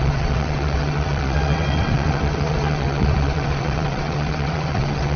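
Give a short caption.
Heavy rescue truck's engine idling, a steady low hum.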